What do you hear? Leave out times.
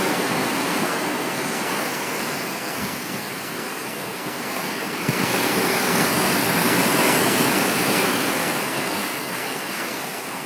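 Open-ocean wave wash and wind, a steady rushing that swells and fades, with wind buffeting the microphone.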